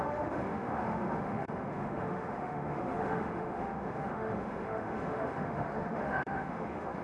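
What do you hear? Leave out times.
Steady engine drone and tyre and road noise inside a truck cab cruising at highway speed.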